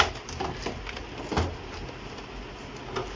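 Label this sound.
scanner parts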